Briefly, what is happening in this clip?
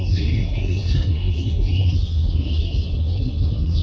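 Morning chorus of small birds, many short chirps and twitters overlapping without a break, over a steady low rumble of city background noise.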